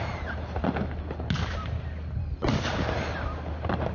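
200-gram consumer firework cake firing shots into the sky: four sharp bursting bangs about a second apart, the loudest about two and a half seconds in.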